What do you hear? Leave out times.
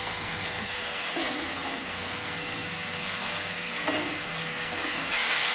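Cauliflower and chicken sizzling in masala in a non-stick frying pan while a spatula stirs them, with a few light knocks and a scrape of the spatula.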